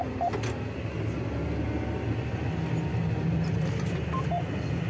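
A John Deere tractor's diesel engine runs steadily under load, heard from inside the cab, while it turns at the headland pulling a seed drill. A few short beeps sound near the start and again late on.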